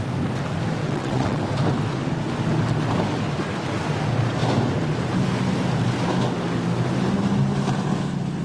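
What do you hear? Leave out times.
Outboard motors running at speed as boats pound through choppy inlet water. The low engine drone shifts in pitch, with repeated hull slaps and spray splashes and wind on the microphone.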